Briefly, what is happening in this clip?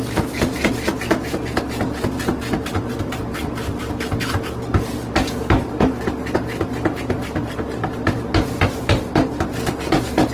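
A hand patting and pressing tortilla dough flat on a plastic sheet.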